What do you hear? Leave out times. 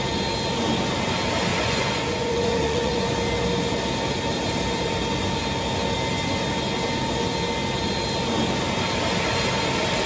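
A Haas ST-40 CNC turning centre runs with a steady mechanical hum and a constant high whine. A slightly stronger tone swells now and then.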